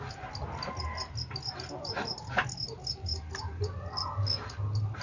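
Caged fighting crickets (jangkrik kalung) chirping in a fast, even run of short high chirps. Light clicks and rustles of bamboo cage slats and water spinach leaves being handled come in now and then.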